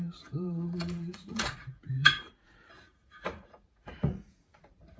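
A Tesla ARM 9408 loudspeaker is being taken apart with hand tools. For about the first two seconds a steady low tone is held in short stretches, then come a few sharp metallic clicks and knocks.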